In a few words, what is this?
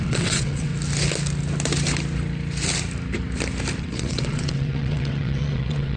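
bee box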